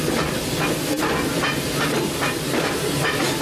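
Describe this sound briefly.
Steam locomotive running, heard from inside its cab: a steady hiss of steam with a fast, regular clatter.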